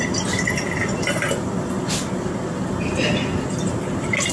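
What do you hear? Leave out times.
Water pouring from a plastic bottle into glass mason-jar mugs, a light trickling fill.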